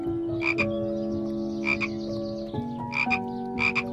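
Frog croaking: short, sharp croaks repeated every second or so, some in quick pairs.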